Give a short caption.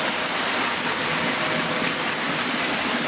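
Several toy electric trains running on metal track: a steady clattering rattle of wheels and small motors.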